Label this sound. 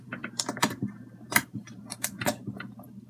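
slime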